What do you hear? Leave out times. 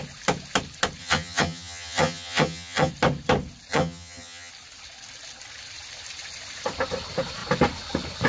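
Claw hammer driving nails into a bamboo-pole wall.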